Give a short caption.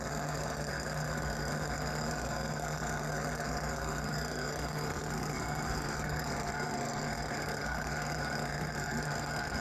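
Nitro engine of a Kyosho Inferno NEO ST 3.0 RC buggy idling steadily.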